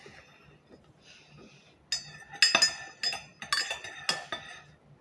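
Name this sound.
spoon and mug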